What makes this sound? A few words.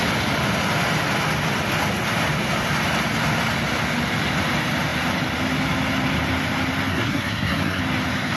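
combine harvester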